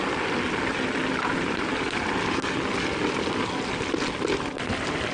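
Coconut cream sauce with diced meat and heart of palm bubbling hard in a pan: a steady fizzing, bubbling hiss. A few sharp pops or knocks come through it, the loudest two in quick succession about four seconds in.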